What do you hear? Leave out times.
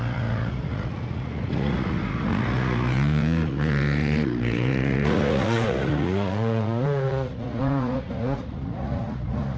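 Two-stroke enduro motorcycle engine revving up and down over and over as the bike is ridden hard on a rough track, with frequent clattering knocks from the bike.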